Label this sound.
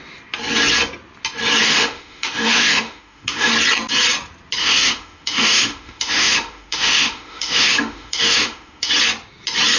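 hand file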